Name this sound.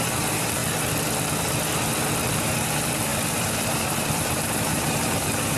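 drag car engine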